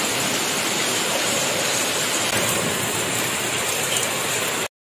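Steady rain falling, splashing into puddles on wet paving; it cuts off suddenly near the end.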